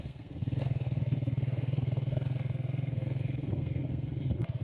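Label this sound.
motorcycle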